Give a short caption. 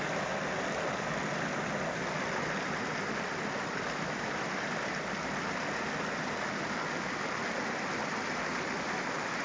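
Small waterfall pouring onto rocks, a steady loud rush and splash of falling water.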